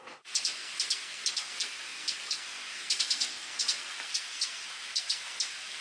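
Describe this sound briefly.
Hummingbird chip calls.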